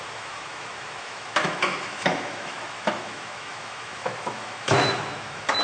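Countertop air fryer oven being loaded and started: several knocks and clatters as the food rack goes in, a loud clack as the door shuts about five seconds in, two short high beeps from the control panel, then the low hum of its fan starting near the end.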